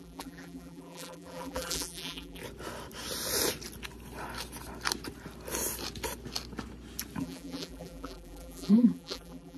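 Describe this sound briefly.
A person chewing food close to the microphone: a steady run of small wet mouth clicks.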